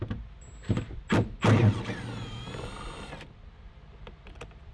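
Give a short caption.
A cordless power tool turning a 10 mm socket on an extension runs in two bursts, backing out the bolts that hold the door handle.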